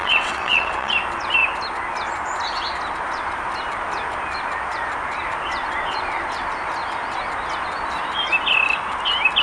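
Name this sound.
bird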